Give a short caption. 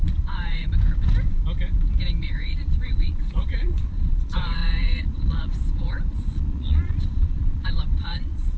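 Steady low drone of engine and road noise heard inside the cab of a moving truck.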